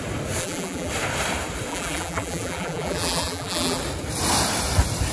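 Dry fallen leaves rustling and crunching as a border collie burrows and bounds through a deep leaf pile, coming in uneven waves that grow louder in the second half.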